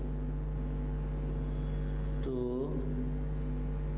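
A loud, steady hum made of several fixed low tones, with no change in level. A man says one word about two and a half seconds in.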